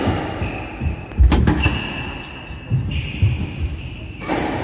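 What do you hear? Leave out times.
Squash rally.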